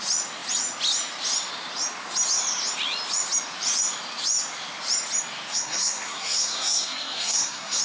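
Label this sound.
birds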